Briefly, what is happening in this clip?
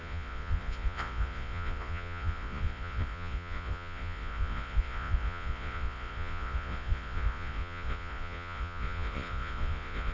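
Wind buffeting the handlebar-mounted camera over the steady rumble of a Surly Krampus mountain bike's tyres rolling on a dirt road.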